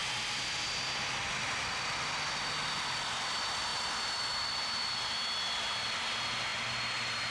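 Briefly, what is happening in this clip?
Jet airliner engines running loud and steady, a broad roar with high whining tones on top.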